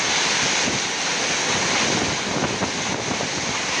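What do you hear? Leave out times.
An express train of LHB passenger coaches passing at high speed: a steady rush of wheel and air noise with many quick knocks from the wheels.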